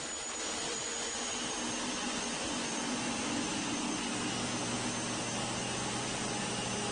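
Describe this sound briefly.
Ryobi corded circular saw starting up and cutting a long straight line through a plywood sheet: a steady high whine over the blade's cutting noise.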